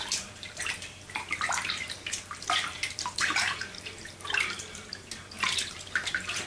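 Bath water sloshing and splashing in a baby bathtub, swirled by hand around a baby to make a little whirlpool, in many quick irregular splashes. A short hum from a voice near the end.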